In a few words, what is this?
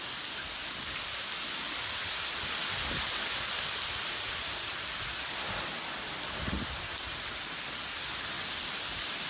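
rain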